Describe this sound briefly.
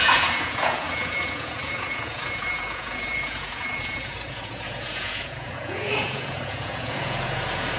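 Forklift engine running under load.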